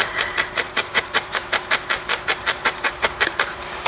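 Felting needle stabbing repeatedly into a wool felt robin, a rapid, even run of faint clicks about six a second that stops shortly before the end.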